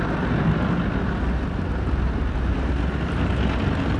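Tank engines running, a steady low drone with no distinct bangs.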